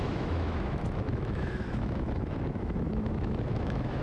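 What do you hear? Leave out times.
Steady wind rushing over the microphone of a camera on the outside of an Alfa Romeo 4C at speed, with the car's turbocharged four-cylinder engine faintly underneath.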